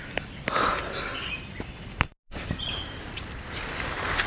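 Leaves and twigs crackling and rustling underfoot with scattered snaps, as someone scrambles down a steep forest slope through undergrowth. A few short bird chirps are mixed in, and the sound drops out for a moment about halfway through.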